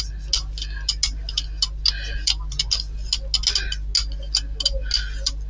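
Brayer rolling black paint out over a Gelli Plate, the tacky paint giving off irregular crisp ticks and crackles, several a second, as the roller moves back and forth.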